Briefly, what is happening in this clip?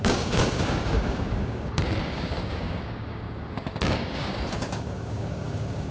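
Live-fire explosions bursting along a riverbank: an irregular run of about a dozen sharp blasts, each trailing off, over a steady low rumble.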